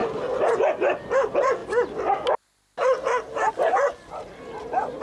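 Rapid run of short, yelping animal calls, several a second, cutting out completely for a moment about halfway through.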